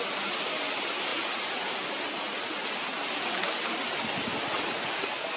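A steady, even hiss of background noise, with no bird calls.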